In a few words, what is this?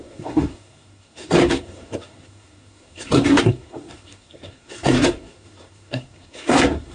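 water bottle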